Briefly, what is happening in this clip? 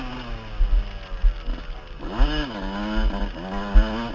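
Dirt bike engine revving up and down again and again as it climbs a rough dirt hill. Underneath runs a low rumble with frequent knocks.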